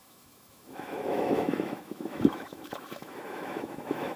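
Water sloshing and gurgling close to an action camera held at the river's surface, starting about a second in, with a few sharp knocks.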